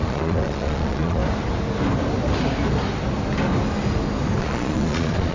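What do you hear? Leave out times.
A 1980s Mitsubishi late-model 'Espet' escalator running under a rider, a steady mechanical hum with faint irregular clicks from the moving steps.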